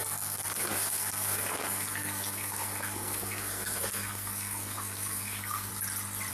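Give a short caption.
Aquarium water bubbling and trickling with aeration, full of small ticks and splashes, over the steady low hum of the aquarium pump.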